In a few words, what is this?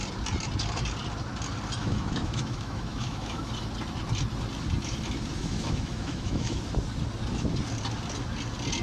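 wind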